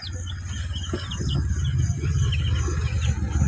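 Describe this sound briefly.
Young chickens peeping in short high chirps throughout, over a steady trill of crickets.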